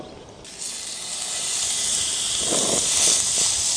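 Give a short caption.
Beef steak frying in hot avocado oil in a cast iron pan.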